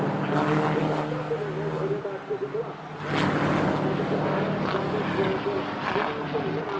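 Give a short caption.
Engines of several Škoda Octavia Cup race cars running hard as a pack passes, their notes rising and falling with throttle.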